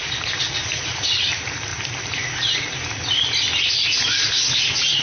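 Potato pakoras deep-frying in hot oil: a steady sizzle with fine crackling, louder and busier from a little past halfway.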